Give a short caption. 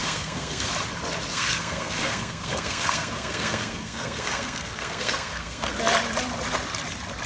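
Floodwater sloshing and swishing as a person wades through it in rubber waders, with repeated splashing strokes of the legs pushing through the water.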